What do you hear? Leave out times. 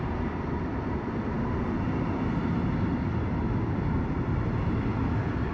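Freight train passing, with a steady rumble of wheels on the rails and a few faint clicks.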